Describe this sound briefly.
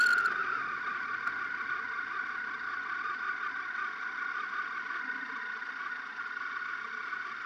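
Wind rushing over a motorcycle-mounted microphone, with a BMW R1200GS boxer-twin engine running underneath and a steady high-pitched whine throughout.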